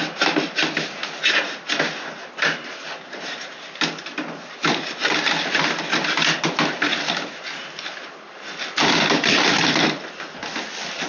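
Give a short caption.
Black corrugated plastic drain pipe being handled and pulled into place, its ribbed plastic rubbing, crackling and knocking irregularly.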